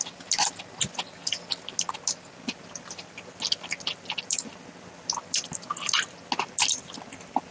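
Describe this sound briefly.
A person chewing food close to the microphone: faint, irregular mouth clicks and smacks.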